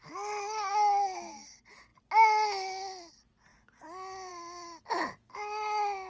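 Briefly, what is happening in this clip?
Young infant babbling in a run of about eight long, drawn-out, wail-like vocal sounds with short breaths between, as if talking back.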